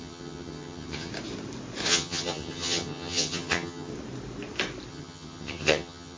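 American Staffordshire terrier puppy gnawing on a chew held between its paws: a scatter of short, sharp crunching clicks, a few in the middle and one of the loudest near the end, over a low steady room hum.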